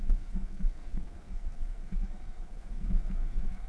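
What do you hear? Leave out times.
Bicycle rolling over a rough gravel and stony trail.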